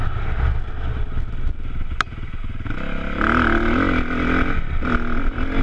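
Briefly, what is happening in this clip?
Honda CRF250R four-stroke single-cylinder dirt bike engine heard from the rider's helmet camera, revving up and falling off again and again as it is ridden round a tight track. Wind rumbles on the microphone and the chassis clatters over bumps.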